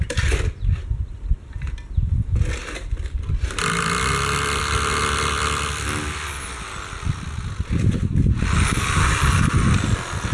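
Handheld angle grinder run twice: a steady high whine for about two and a half seconds that winds down with falling pitch, then about two seconds later a short second spin-up that rises and runs down again. A rough low rumble and knocks fill the start and end.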